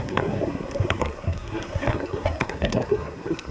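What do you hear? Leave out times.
Underwater ambience picked up by a submerged camera: a muffled, uneven low rumble of moving water with many scattered sharp clicks.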